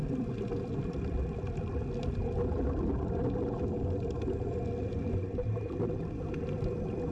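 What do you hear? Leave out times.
Underwater noise during helmet diving: a loud, steady, muffled low rumble of water and pumped air around a submerged camera.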